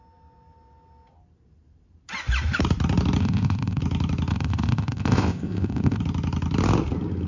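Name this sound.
motorcycle exhaust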